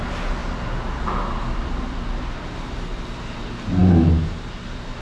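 A steady low rumbling background noise, with one short, low, grunt-like voiced sound about four seconds in.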